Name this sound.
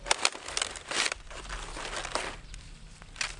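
palm fronds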